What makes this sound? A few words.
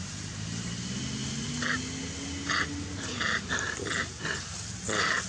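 monkey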